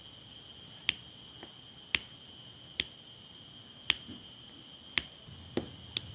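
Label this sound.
drill pen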